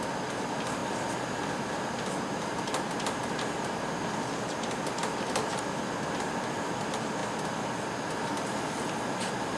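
Chalk tapping and scraping on a blackboard as words are written, a scatter of short sharp clicks over a steady background hiss.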